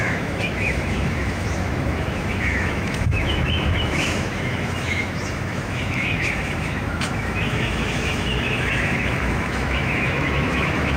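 Outdoor ambience with small birds chirping on and off over a low steady background noise, with a few light clicks and one soft thump about three seconds in.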